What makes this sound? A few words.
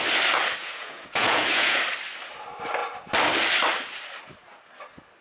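gunshots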